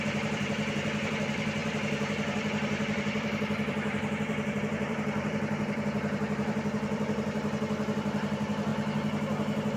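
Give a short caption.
Passenger boat's engine running steadily while under way: a constant low hum with an even, rapid throb that holds the same pitch throughout.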